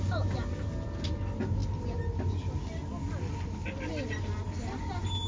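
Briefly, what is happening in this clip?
Steady low rumble of an ICE high-speed train running, heard inside the passenger carriage, with scattered voices of other people talking in the background.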